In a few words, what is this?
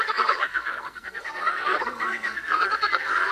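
animals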